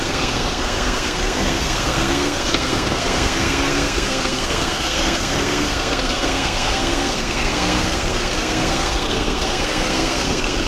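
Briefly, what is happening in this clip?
Dirt bike engine on the open throttle, its pitch climbing and dropping again over and over as the rider works the throttle and gears at highway speed, with heavy wind noise on the microphone.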